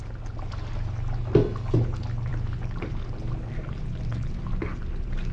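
Cooked dal going into a pan of thick sambar and being stirred in with a metal spoon: wet sloshing and scraping. There are two sharp knocks of the spoon a little under one and a half seconds in, over a steady low hum.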